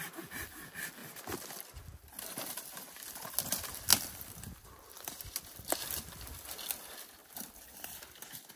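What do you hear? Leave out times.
Hand pruning saw cutting through a pine branch at the trunk: long runs of rapid back-and-forth strokes, with a couple of short pauses.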